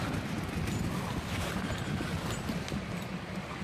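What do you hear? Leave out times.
Dogs and a walker moving about on a dirt woodland trail: footsteps and rustling in the undergrowth, with a few sharp clicks.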